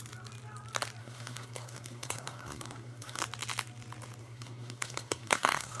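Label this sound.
bubble wrap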